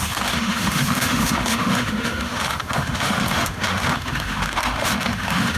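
A paper sack of Portland cement emptying into a tub of water: powder pouring with the paper sack crackling and rustling, starting just after the beginning.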